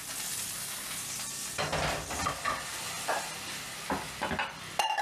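Leftover oil sizzling in a hot, empty nonstick frying pan, then a series of knocks and clatters from about one and a half seconds in as the pan is handled and lifted off the gas burner.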